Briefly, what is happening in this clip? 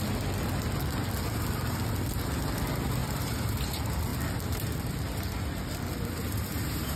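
Coconut-milk batter sizzling in a hot cast-iron khanom krok pan over a steady low rumble of road traffic, with a few light metal clinks.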